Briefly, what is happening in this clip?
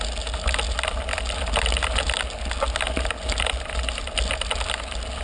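Mountain bike riding up a gravel road: the tyres crunch over loose gravel with frequent clicks and rattles from the bike, over a steady low rumble.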